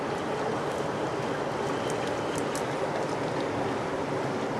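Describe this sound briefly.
Steady rush of a broad, fast-flowing river.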